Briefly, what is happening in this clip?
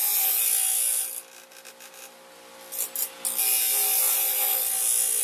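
Small bench grinder's abrasive wheel grinding the steel of a sawmill bandsaw blade to sharpen it: a harsh, steady grinding hiss over the motor's hum.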